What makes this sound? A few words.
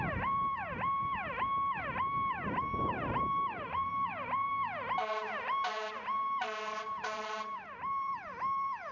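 fire truck siren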